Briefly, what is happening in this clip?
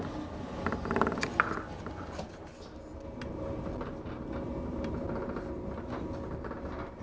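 Mont Blanc Express electric train running, heard from inside the carriage.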